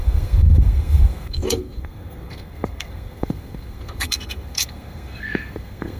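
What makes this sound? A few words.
brake shoes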